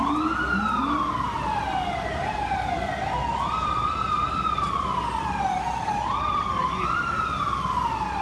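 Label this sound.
siren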